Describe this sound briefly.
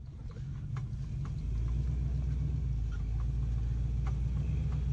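Ford 460 big-block V8 of an old Ford 4x4 truck running at a slow crawl over rocks: a steady low engine rumble.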